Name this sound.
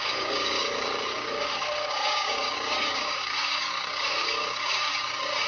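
milling machine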